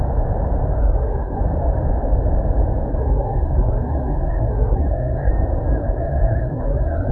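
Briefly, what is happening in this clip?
Steady low rumble of an XCMG excavator's vibratory pile hammer driving steel sheet piles.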